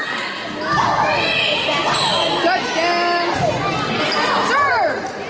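Voices of volleyball players and spectators calling out and cheering, echoing in a school gymnasium, with thumps of the volleyball on hands and the hardwood floor.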